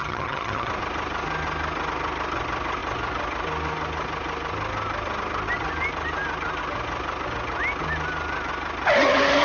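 Tractor engine running steadily with a low, even throb, a few short high chirps over it in the second half. Just before the end a sudden, much louder sound cuts in.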